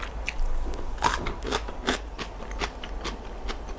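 Close-miked chewing of crisp raw cucumber: irregular crunches and wet clicks, a few a second.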